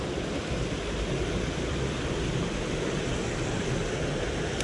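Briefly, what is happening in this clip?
Water of a small creek cascade rushing steadily over rocks.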